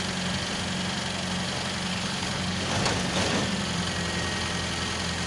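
Mobile crane's engine running steadily at a low idle, with a brief rush of hiss about three seconds in.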